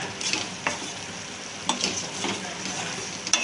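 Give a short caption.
Wooden spatula stirring and scraping grated coconut cooking in sugar syrup in a nonstick pan: irregular scraping strokes over a steady sizzle.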